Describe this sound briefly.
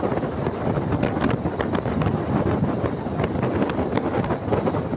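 Steady rush of wind and road noise inside a moving bus, with wind buffeting the microphone at the window.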